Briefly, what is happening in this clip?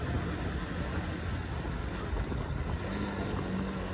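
Motorcycle engine running under way on a winding road, with a steady rush of wind and road noise.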